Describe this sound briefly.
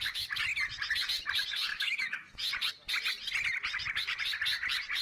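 Dense, unbroken chorus of many bulbuls calling and chattering over one another: yellow-vented bulbuls and sooty-headed bulbuls mixed together as a bird-trapping lure recording.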